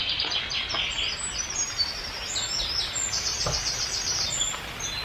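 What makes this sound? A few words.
bird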